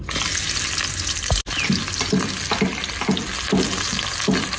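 Sliced onions and green chillies sizzling in hot oil in a steel kadai; the sizzle starts suddenly about half a second in. Through the second half a spatula stirring knocks against the pan about twice a second.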